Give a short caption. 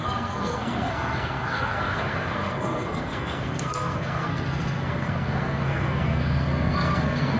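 Outdoor ambience with birds chirping.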